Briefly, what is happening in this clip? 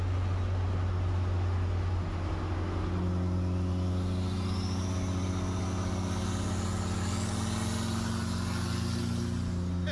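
Turbocharged Honda Preludes at highway speed, heard from inside the cabin: a steady engine and road drone.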